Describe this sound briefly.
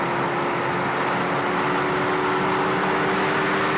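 Ford Mustang GT V8 running hard at speed.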